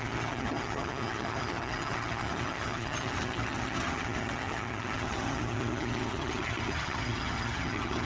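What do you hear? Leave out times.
Komatsu PC200 excavator's diesel engine running steadily under load as the bucket digs into loose quarry rock.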